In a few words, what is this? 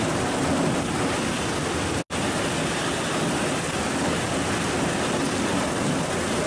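rain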